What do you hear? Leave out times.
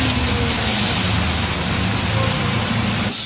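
Karosa B 961E articulated city bus heard from inside the cabin, its diesel engine running steadily.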